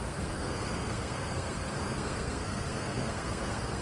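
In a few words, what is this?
floodwater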